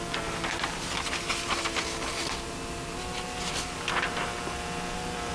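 Printer running as it feeds out a printed sheet: a steady motor whine in several tones with scattered clicks and ticks, the motor's tone shifting about three seconds in.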